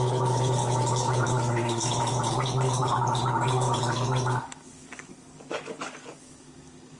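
A man gargling a mouthful of mouthwash concentrate with a steady, bubbling, voiced gurgle for about four and a half seconds, stopping abruptly; a few faint clicks follow.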